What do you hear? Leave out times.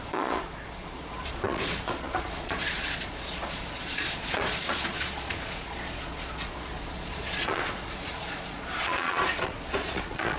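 A hand rubbing oil across a metal baking sheet.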